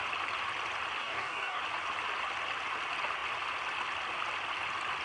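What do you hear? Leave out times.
Heavy rain falling on a creek and the surrounding leaves: a steady, even hiss with no thunder.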